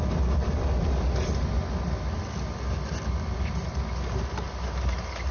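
Low road and engine rumble inside a Tata Nexon's cabin as it drives slowly along a rough forest road, with a few light clicks. The rumble eases off a little after about two seconds as the car slows.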